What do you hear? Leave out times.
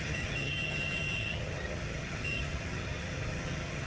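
Motorcycle engine running under way with wind rushing over the microphone.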